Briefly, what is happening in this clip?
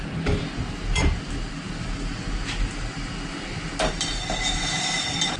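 Light metallic clinks and taps as a stainless wire rack is set over a smoking pot and quail eggs are placed on it.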